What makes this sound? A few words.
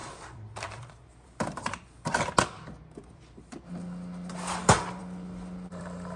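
coffee maker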